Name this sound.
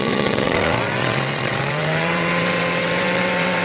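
brush cutter engine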